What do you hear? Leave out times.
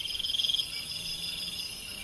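Night insect chorus of crickets and bush-crickets trilling.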